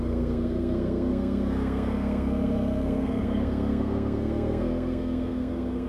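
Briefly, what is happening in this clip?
Can-Am Outlander XMR 850 ATV's V-twin engine running under way.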